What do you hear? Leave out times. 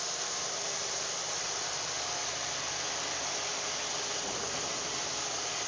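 Biomass gasifier power plant machinery running steadily: a gas engine generator set and electric motor-driven equipment, giving a continuous, even mechanical hum and hiss.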